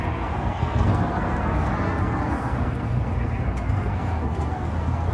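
Steady outdoor background noise: a low, even rumble of road traffic.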